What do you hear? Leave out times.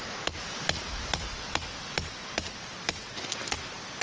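A metal tent peg being hammered into gravel.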